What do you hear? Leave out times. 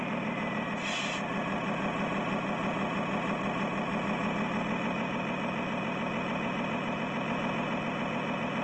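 RC model truck's engine sound running steadily.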